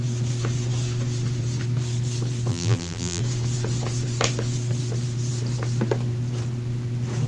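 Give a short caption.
Whiteboard being wiped clean by hand, a faint scratchy rubbing over the board with a few small taps, over a steady low hum.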